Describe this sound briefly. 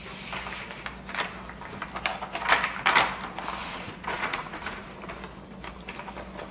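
A vinyl LP being slid by hand out of a thin plastic inner sleeve.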